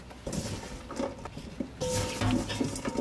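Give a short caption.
Rustling of parchment paper and plastic gloves as a crumbly glutinous-rice-flour mixture is scattered by hand into a paper-lined steamer basket, with light clicks of stainless-steel bowls.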